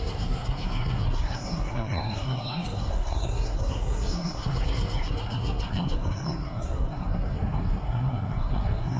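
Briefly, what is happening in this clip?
Birds chirping and trilling in quick repeated bursts over a steady background hiss and hum.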